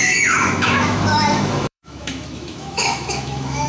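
Children's voices as they play: a high cry with a falling pitch at the start, then scattered chatter and calls. The sound cuts out completely for a moment just before the middle.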